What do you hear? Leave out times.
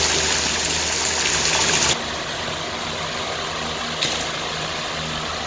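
Water from a hose splashing and trickling into a soapy stainless-steel flat evaporator pan.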